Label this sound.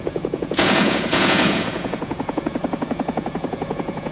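film soundtrack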